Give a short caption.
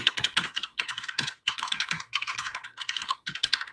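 Fast typing on a computer keyboard.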